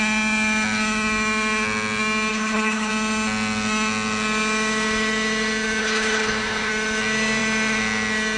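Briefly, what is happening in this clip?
OS Max 45 FSR two-stroke glow engine of a Hirobo Falcon 555 model helicopter spooling up.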